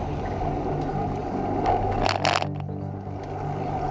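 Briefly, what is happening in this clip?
Wind and road noise on a camera mounted on a road bike riding in a group, with scattered clicks and rattles from bumps in the road.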